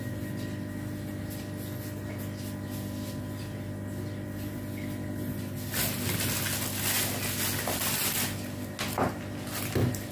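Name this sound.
plastic handling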